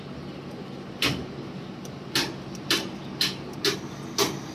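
About six sharp snaps at irregular intervals, starting a little over a second in, over a steady low hum.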